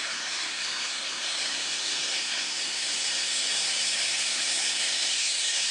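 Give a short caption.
Steady hiss of rain, with two road vehicles passing on the wet road.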